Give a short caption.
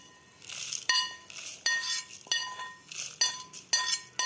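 Dry whole roasted spices being scooped out of a steel pan and transferred into a plastic mixer-grinder jar: a run of rattles, clinks and taps with a short metallic ring.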